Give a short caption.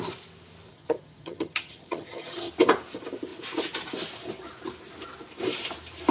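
Scattered light clicks and knocks of hand work among the wiring.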